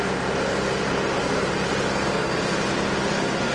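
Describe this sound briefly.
Diesel engines and hydraulics of two tracked excavators, a CAT 329E and a Hitachi Zaxis 250LCN, running steadily under load while their buckets scoop and drop gravel.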